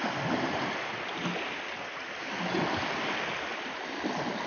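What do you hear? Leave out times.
Small waves lapping at the shore.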